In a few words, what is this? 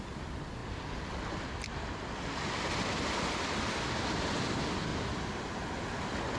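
ocean waves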